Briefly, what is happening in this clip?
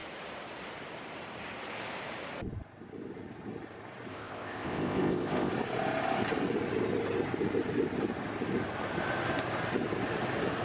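Off-road dune buggy running along a sandy, bumpy track, heard from inside the open buggy, with wind rushing over the microphone.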